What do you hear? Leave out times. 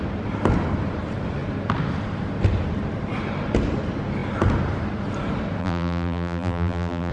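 Box step-ups.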